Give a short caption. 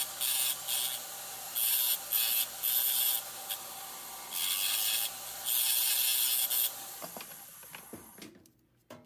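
Jeweller's rotary handpiece with a small disc running steadily, with repeated loud grinding bursts as the disc bites into the 14k gold bangle.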